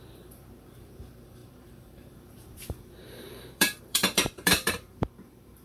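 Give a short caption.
Metal kitchen tongs clicking and clinking against an air fryer basket as garlic slices are laid on salmon.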